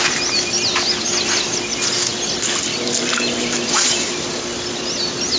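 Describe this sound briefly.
Small birds singing in the background, runs of quick high chirps, with a few sharp clicks and taps in between and a faint steady hum underneath.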